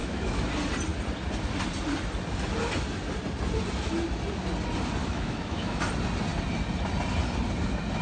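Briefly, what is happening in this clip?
Mixed freight cars of a manifest train rolling past at close range. The steel wheels give a steady rumble with irregular clacks over the rail joints and crossing.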